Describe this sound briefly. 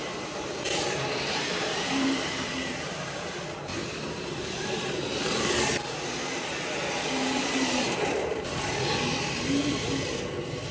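Radio-controlled scale drift car sliding around the track, its tyres scrubbing the surface in a steady rasping hiss that swells louder a few times as the car passes close.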